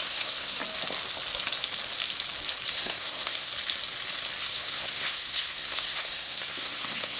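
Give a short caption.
Two pork bratwurst sizzling in fat in a frying pan.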